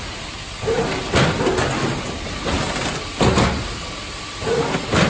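Automatic multihead-weigher and vertical form-fill-seal packing machine running through its bagging cycle. A sharp mechanical clack with a rush of air comes about every two seconds as the pneumatic mechanism works, over a steady machine din.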